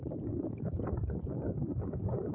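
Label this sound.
water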